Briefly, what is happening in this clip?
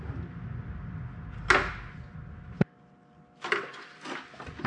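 Hand tools and metal parts knocking and clanking at irregular intervals while the stock engine of a small vintage snowmobile is unbolted for removal.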